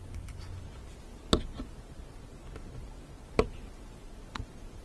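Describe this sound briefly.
Plastic-cupped jellies being set down one by one on a wooden board.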